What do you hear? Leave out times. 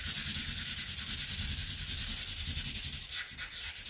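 Fast back-and-forth scribbling of a yellow colouring pencil on paper, a fine scratchy rasp made of many quick strokes, as it fills in a drawn circle.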